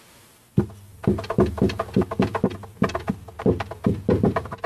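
A quick, irregular series of light taps or clicks, about three or four a second, starting about a second in, over a faint low hum.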